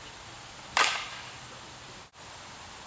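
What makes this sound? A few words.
impact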